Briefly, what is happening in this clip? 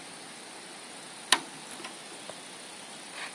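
Hard plastic clicks as a 6-pin PCIe power connector is worked into the cramped power socket of an Asus GTX 670 DirectCU II TOP graphics card.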